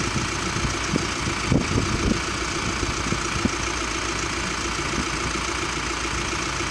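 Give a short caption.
Car engine idling steadily at a closed level crossing, with the crossing's warning bells ringing without a break.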